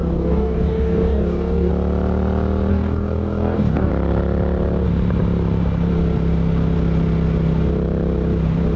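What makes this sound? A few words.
motorcycle engine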